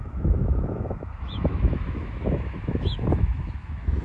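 Wind buffeting the microphone, with two short, high bird chirps about a second and a half and three seconds in.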